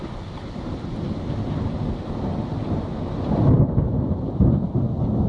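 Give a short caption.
Thunderstorm: a steady hiss of rain.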